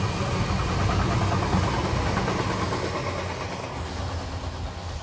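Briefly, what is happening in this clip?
CSX freight train's autorack cars rolling past on the rails.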